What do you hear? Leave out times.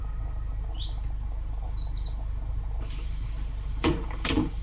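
Small birds chirping in short, high calls throughout, over a steady low background hum.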